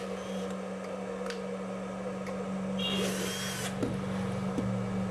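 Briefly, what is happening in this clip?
Cooling fan of a 10-FET electric fish-shocker running with a steady hum; the fan spins but the unit gives no electrical output.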